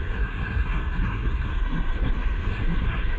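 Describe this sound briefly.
Freight cars of a Norfolk Southern train rolling past: a steady rumble of steel wheels on rail.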